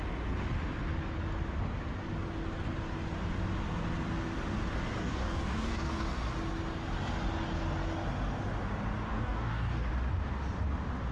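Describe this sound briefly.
Road traffic.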